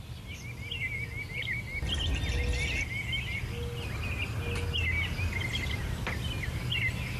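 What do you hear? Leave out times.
Small songbirds chirping and twittering outdoors, with quick runs of repeated high chirps, over a steady low rumble.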